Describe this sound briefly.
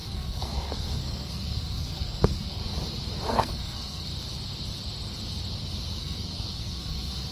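Steady high-pitched chorus of insects.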